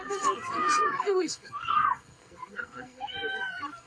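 People's voices close to the microphone, high-pitched and without clear words, with one falling call about two seconds in.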